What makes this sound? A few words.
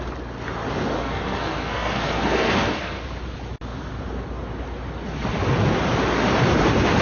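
ocean waves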